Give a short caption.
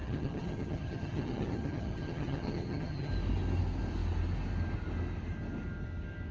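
GO Transit bilevel commuter train passing through a level crossing.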